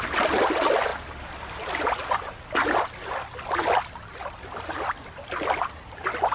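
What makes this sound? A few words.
water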